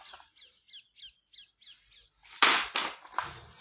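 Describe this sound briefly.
Plastic audio cassette cases knocking and clattering as they are handled.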